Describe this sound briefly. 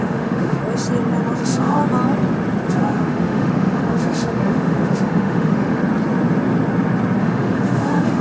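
Steady road and engine noise inside a moving car's cabin.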